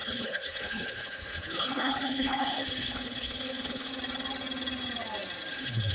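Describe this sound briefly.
Small electric motor of a motorized LEGO car whining steadily as it spins the wheels at speed.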